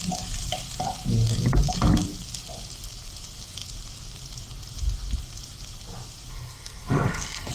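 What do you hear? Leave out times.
Garlic, ginger and green chillies sizzling in hot oil in a non-stick wok, with a wooden spatula stirring and knocking against the pan.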